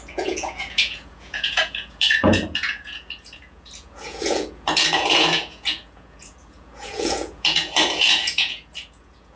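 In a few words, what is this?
slurping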